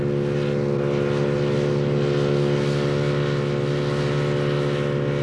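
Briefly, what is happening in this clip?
A small engine on a home-built hovercraft running at a steady speed.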